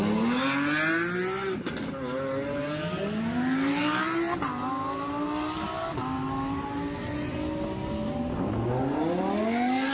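Lamborghini supercar engines accelerating hard. The engine note climbs steeply, drops back sharply at each upshift, then climbs again, several times over, with a crack or pop at some of the shifts.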